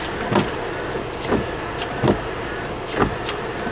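Toyota RAV4 windscreen wipers sweeping a rain-wet windscreen, heard from inside the cabin: a knock at the end of each stroke, louder ones about every second and three-quarters with softer ones between, over a steady low hum.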